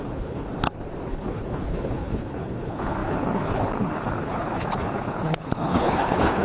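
Small waves washing onto a sandy beach, mixed with wind on the microphone; the noise grows louder about three seconds in.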